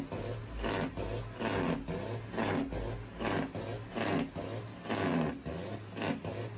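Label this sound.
truck engine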